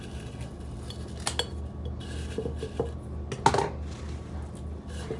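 A few light clinks and taps of handling around a glass mason jar as cut lemongrass stalks are pushed into it, with one sharper click about one and a half seconds in and a louder one about two seconds later.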